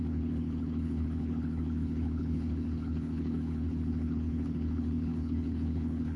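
Steady drone of a car driving, heard from inside the cabin: an even hum from the engine and drivetrain with tyre hiss from the rain-wet road.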